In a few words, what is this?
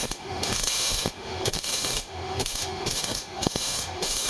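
hiss and knocking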